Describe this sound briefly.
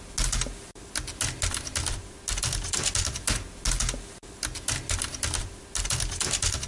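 Typing on a computer keyboard: keys clicking in quick, uneven runs without a break.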